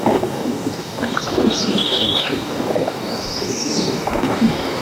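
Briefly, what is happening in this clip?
Several birds chirping and whistling.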